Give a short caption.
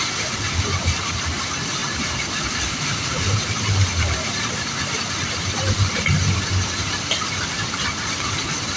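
Outdoor ambience: a steady hiss with soft low rumbles that come and go, and a few faint ticks.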